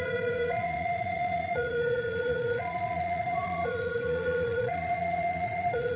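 Railway level-crossing warning alarm sounding a steady two-tone signal, switching between a lower and a higher note about once a second: the crossing is closed because a train is approaching.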